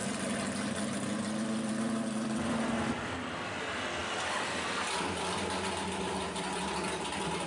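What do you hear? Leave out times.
Drag-race cars' engines idling loudly as they roll past one after another, with no speech.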